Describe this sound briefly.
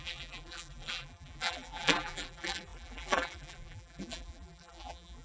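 Food-prep handling sounds: scattered clicks and taps of a utensil against bowls.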